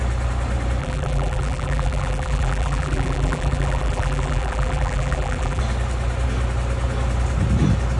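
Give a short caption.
Heavy machinery engine running steadily with an even low hum.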